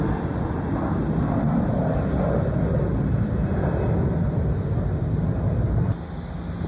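Jet engine noise from an Airbus A321-231 climbing out after takeoff, a loud steady low rumble from its IAE V2500 turbofans. It drops suddenly about six seconds in to a quieter rumble.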